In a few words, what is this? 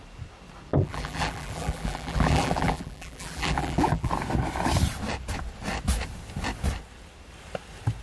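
handling sounds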